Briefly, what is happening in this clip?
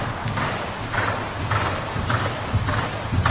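Canadian Warmblood horse cantering on soft arena footing.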